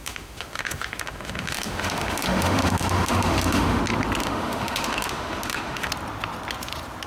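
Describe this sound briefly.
Plastic retort pouch crinkling and crackling as it is squeezed and shaken out over a frying pan, in many quick irregular clicks.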